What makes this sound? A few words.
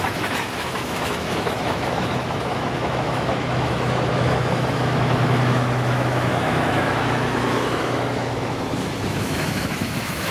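steam train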